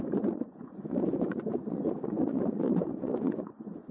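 Wind gusting against the microphone, an uneven rumbling rush that rises and falls, with a few faint clicks.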